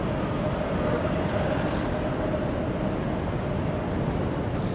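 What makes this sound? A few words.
duck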